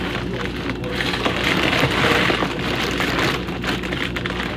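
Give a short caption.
Continuous rustling and crinkling with many small irregular clicks, over a steady low hum.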